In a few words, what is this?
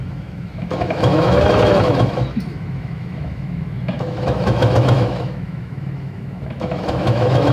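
sewing machine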